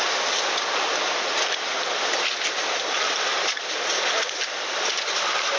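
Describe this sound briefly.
Gullfoss waterfall rushing in a steady, dense hiss.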